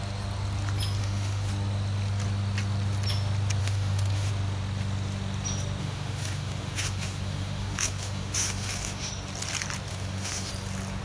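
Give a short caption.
Footsteps crunching through dry fallen leaves.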